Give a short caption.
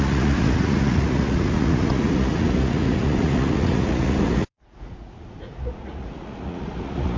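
Black Sea storm surf breaking on the shore, a steady rush of waves with wind buffeting the microphone.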